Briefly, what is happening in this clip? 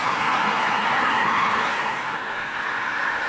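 Road noise from inside a moving car.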